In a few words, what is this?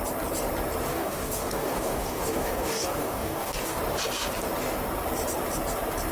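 pen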